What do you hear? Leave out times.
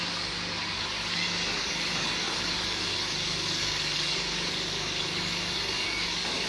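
A motor-driven spindle machine running steadily: a constant hum under a broad hiss.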